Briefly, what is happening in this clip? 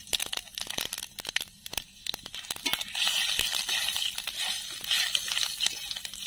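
Whole spice seeds crackling and popping in hot oil in a wok, with a spatula stirring.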